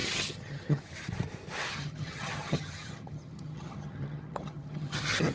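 Camera handling noise: the camera rubbing and scraping against car-seat upholstery in several short swells, with a few dull knocks and one sharp click as it is repositioned and fixed in place.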